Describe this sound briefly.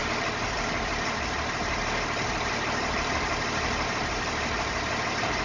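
Caterpillar 3116 inline-six turbodiesel of an LMTV truck idling steadily, heard close by at the battery box.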